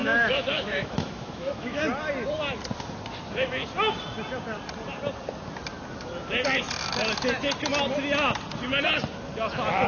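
Players' distant shouts on a football pitch, with one sharp thud of a football being kicked about half a second in.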